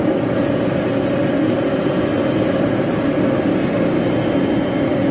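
Handheld hair dryer running steadily, blowing air onto a puppy's coat.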